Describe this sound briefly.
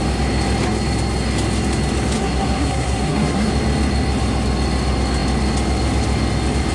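Kubota compact tractor's diesel engine running steadily as the tractor drives through brush, heard close up from the driver's seat.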